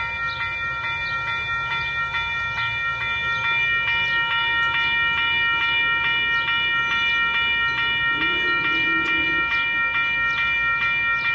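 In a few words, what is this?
crossing bell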